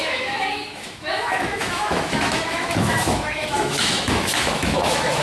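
Sparring karate fighters' feet and strikes thudding on foam mats, with several short thuds and three louder ones in the second half, over people's voices in a large room.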